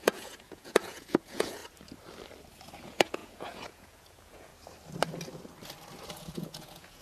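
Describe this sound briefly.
Knife cutting watermelon on a stainless steel plate: irregular sharp taps as the blade strikes the metal.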